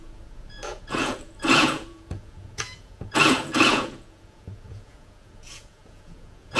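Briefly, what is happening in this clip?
Electric drive motor and gearbox of a 1:10 scale RC Hummer H1 whirring in about nine short blips of throttle, in three groups. The pitch rises and falls with each blip as the wheels spin up and stop.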